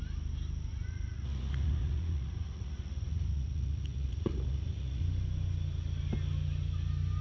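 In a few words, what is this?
fireworks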